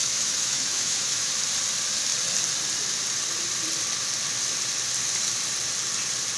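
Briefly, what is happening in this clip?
Beef slices and zucchini sizzling steadily on a hot ridged griddle plate.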